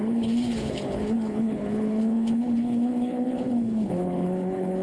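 Citroën Saxo rally car's four-cylinder engine, heard from inside the cabin, climbing in pitch and held at high revs under hard acceleration. It drops abruptly about four seconds in at a gear change.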